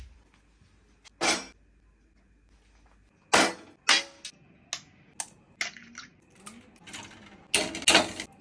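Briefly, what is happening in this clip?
Kitchen food-prep sounds: a scattered series of sharp clinks and knocks from utensils against a steel bowl and a wooden board.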